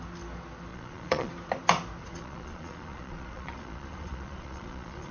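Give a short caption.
Metal socket tools clinking.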